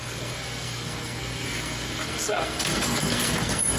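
A steady low machine hum, like a motor running, stopping a little before the end, with short voices near the end.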